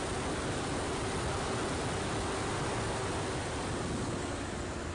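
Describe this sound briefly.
Onboard sound of a Firstar 2000 motor glider in flight: its motor and propeller run under a steady rush of wind on the microphone.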